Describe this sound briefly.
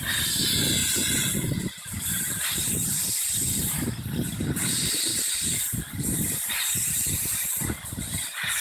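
Steam locomotive hauling carriages as it pulls slowly away, steam hissing from the front of its cylinders over a loud, uneven low rumble that dips briefly several times.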